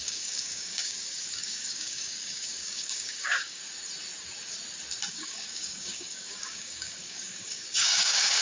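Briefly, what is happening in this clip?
Hot oil sizzling in a stainless steel pan as chopped onions, green chillies and curry leaves fry with whole spices.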